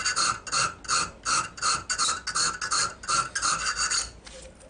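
A slim hand file rasping back and forth on the steel knuckles of a barrel hinge, about three to four strokes a second, stopping a little after four seconds in. The file is squaring the gaps between the knuckles so the two halves of the hinge will mesh.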